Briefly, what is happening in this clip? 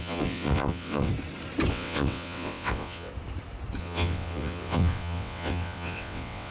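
Hammer blows and knocks on the wooden planking of a fishing boat's hold and cabin as it is being taken apart.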